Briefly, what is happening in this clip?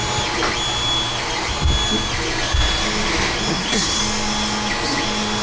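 A desktop 3D printer running.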